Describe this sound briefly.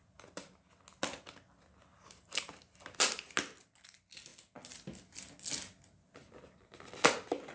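A cardboard product box being opened by hand: irregular scrapes, rustles and taps as the card sleeve and flaps are slid and pulled, with paper instruction sheets crinkling.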